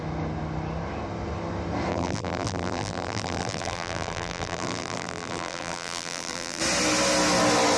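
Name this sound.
race car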